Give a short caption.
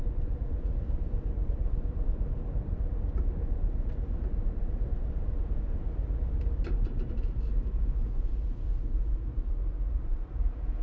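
Ford Mustang driving at a steady pace, heard from inside the cabin: a continuous low engine rumble mixed with road noise.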